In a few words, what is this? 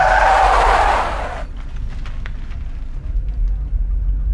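tyre screech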